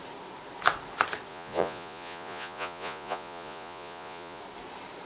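A handful of sharp clicks and knocks as the motor cover of a Biax electric scraper is slid back over the motor's brush end and pushed onto the body. They come from about half a second in to about three seconds in.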